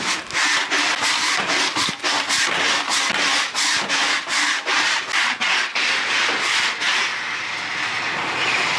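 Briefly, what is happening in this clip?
Stiff push broom scrubbing a wet wooden kennel floor.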